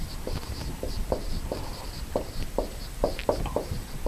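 Dry-erase marker writing a word on a whiteboard: a quick, irregular run of short marker strokes.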